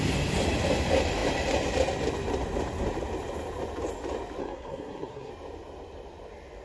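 Freight train of flat wagons loaded with steel coils running past, wheels clattering; the sound fades steadily as the rear brake van goes by and the train moves away.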